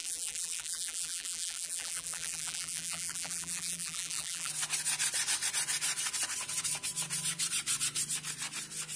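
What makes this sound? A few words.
fabric scrubbing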